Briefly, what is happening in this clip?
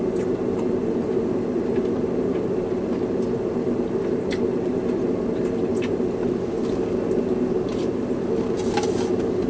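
Steady low fan hum.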